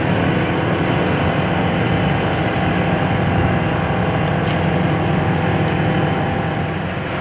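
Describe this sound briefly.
Motorboat engine running steadily.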